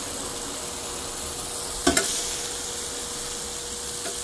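Bacon and a burger patty sizzling on a steel flat-top griddle, a steady hiss. About two seconds in, a metal spatula clacks sharply against the griddle, with a fainter tap near the end.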